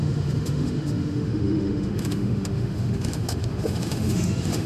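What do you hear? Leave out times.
Electric locomotive approaching slowly along the track.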